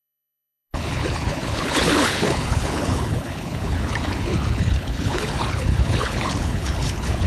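Dead silence, then about half a second in, shallow waves washing up a sandy beach, with wind rumbling on the microphone.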